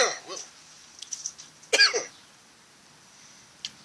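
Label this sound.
cough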